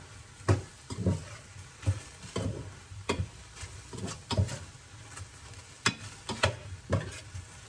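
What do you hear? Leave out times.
Metal spoon scraping and knocking against a stainless steel Saladmaster electric skillet in irregular strokes as chicken fillet pieces are stirred, over a steady sizzle of the chicken frying without oil.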